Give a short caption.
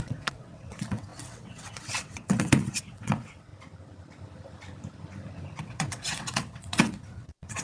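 Marker pen scratching over cardboard as lines are drawn along a plastic ruler and around a battery pack, mixed with irregular clicks and taps of small parts and the ruler being handled on a wooden table.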